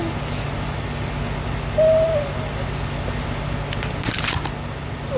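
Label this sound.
hoot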